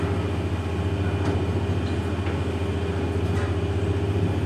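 Automatic roti-making machine running with a steady mechanical hum from its electric conveyor motor, with a few faint ticks.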